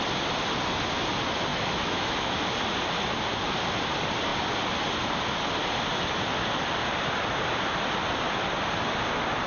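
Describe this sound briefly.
Steady rushing noise of airflow and an L-39 Albatros jet's engine, picked up by a camera mounted outside on the wing during a formation landing and rollout.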